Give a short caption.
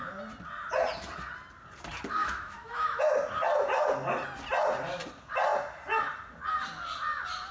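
Doberman Pinscher barking over and over in short clusters while it goes after a rat.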